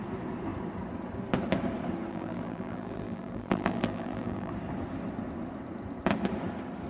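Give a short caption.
Fireworks display.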